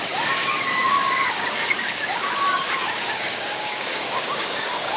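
Waterfall and stream water rushing steadily, with a few long, drawn-out calls from people's voices over it.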